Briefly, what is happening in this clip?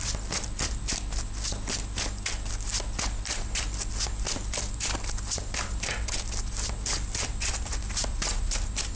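A tarot deck being shuffled by hand.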